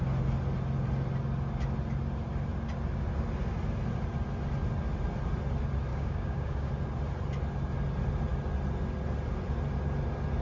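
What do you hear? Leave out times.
Engine and drivetrain of a vintage M37 off-road wrecker truck running steadily at road speed, with wind and tyre noise.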